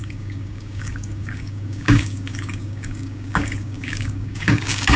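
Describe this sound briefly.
Wooden spatula stirring and scraping pasta shells in a sauce-laden frying pan, with scattered wet squelches and knocks against the pan.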